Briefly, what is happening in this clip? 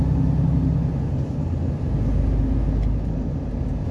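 Engine and road noise of a vehicle cruising on a highway, heard from inside the cab: a steady low drone that rises and falls a little.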